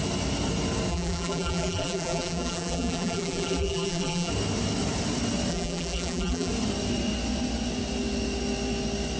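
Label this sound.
electric motor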